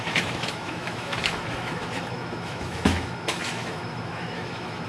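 Pair of denim jeans being unfolded and handled: fabric rustling with a few light clicks, and a dull knock about three seconds in.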